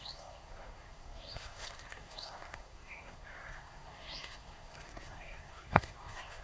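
Birds chirping and calling in garden trees, many short rising and falling notes, with a faint click about one and a half seconds in and a sharp, louder click near the end.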